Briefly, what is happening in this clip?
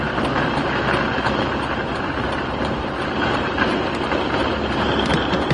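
Steady road and engine noise inside a moving vehicle's cabin on the highway: an even rumble and tyre hiss.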